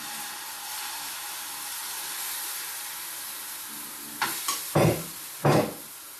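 Pancake batter sizzling in hot sesame oil in a frying pan, a steady hiss just after it is poured in. Near the end come a few sharp knocks, two of them loud, of a utensil or bowl against the pan or counter.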